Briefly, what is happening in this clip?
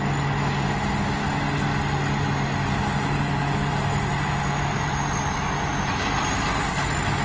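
Sakpatana tracked rice combine harvester running steadily while harvesting: the engine and threshing machinery run together, with a thin high whine wavering slightly above them.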